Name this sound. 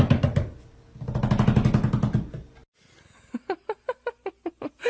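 cat and dog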